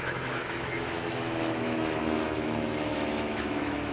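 Piston engines and propellers of light propeller airplanes in flight, a steady drone.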